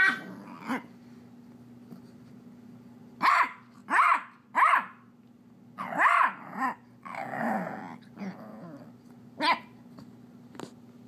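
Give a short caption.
Beagle puppy barking: about seventeen short, sharp barks in bunches with pauses between.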